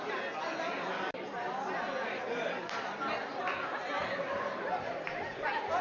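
Crowd chatter: many people talking at once, overlapping so that no single voice stands out.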